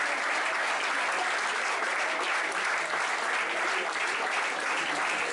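A roomful of people applauding, steady and dense clapping throughout.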